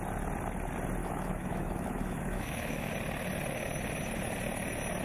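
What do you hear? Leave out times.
Mi-35 attack helicopters running: a steady mix of rotor and turbine noise with a steady low hum.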